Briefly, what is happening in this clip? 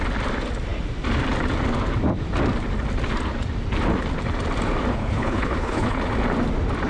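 Wind buffeting the action camera's microphone over a mountain bike's knobby tyres rumbling and chattering on a packed-dirt trail at speed.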